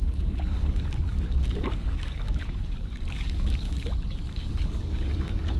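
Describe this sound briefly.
Wind rumbling on the microphone, with small lake waves lapping and splashing against the shoreline rock.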